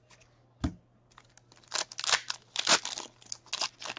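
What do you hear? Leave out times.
Foil wrapper of a hockey-card pack torn open and crinkled by hand, in bursts.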